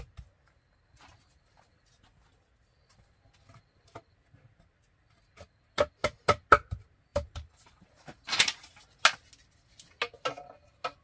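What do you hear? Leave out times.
Irregular knocks, taps and short scrapes of objects being handled.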